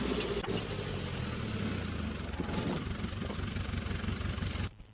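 Tractor engine running steadily, with a clear low drone of engine tones that gives way after about two seconds to rougher noise. Near the end the sound drops abruptly to a much quieter background.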